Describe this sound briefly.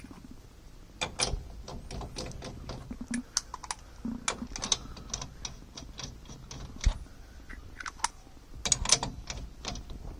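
Socket wrench ratcheting and clicking as lug nuts are run down onto the studs of a bolt-on wheel spacer, in many short, uneven clicks.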